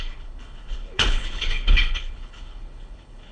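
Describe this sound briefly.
Shin kicks striking a heavy punching bag hung from a steel bag stand.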